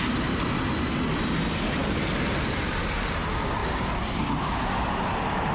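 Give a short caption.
Suzuki e-Let's electric scooter on the move: a steady rush of wind and road noise.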